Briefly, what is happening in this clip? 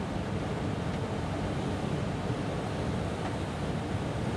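A long subway-station escalator running: a steady, even rumbling noise with a faint hum, with no distinct clicks or voices.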